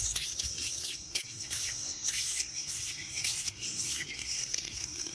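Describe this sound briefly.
Swiftlet calls, adult and chick together, as used in a swiftlet lure sound: a dense stream of very rapid clicking trills under a high, wavering twitter, going on without a break.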